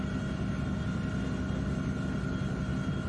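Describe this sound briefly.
Firefighting helicopter's engine and rotor running steadily, heard from aboard the helicopter as it flies with a water bucket slung below, with a steady whine over the din.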